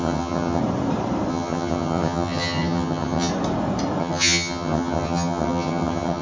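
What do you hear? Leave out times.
Hammer blows on a hand-held square-end punch driven into red-hot steel on an anvil, punching in the ears of a forged dog head.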